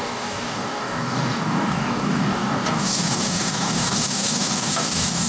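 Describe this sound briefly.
Preheated Traeger pellet grill running.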